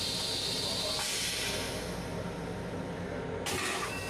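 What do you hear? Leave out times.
Railcar toilet flush cycle: a steady hiss of rinse water.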